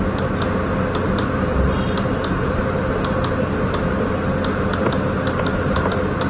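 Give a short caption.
Light, irregular clicking from computer input devices, scattered all through, over a steady low electrical hum.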